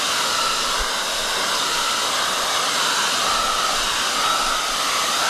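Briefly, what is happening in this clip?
Handheld hair dryer running steadily, blowing air over wet watercolour paper to dry it.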